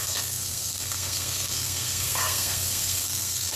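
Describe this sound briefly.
Sliced onions sizzling in hot oil in a pan, being fried toward golden, while a spatula stirs and scrapes through them several times.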